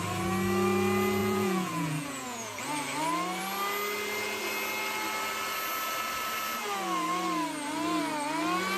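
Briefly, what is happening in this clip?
Stanley electric hand planer running free with no wood under it, tested just after reassembly.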